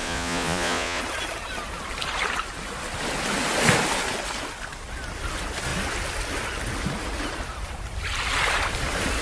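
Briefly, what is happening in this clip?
Ocean surf.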